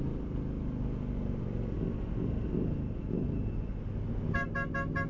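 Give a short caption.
Kawasaki Z900's inline-four engine running under the rider.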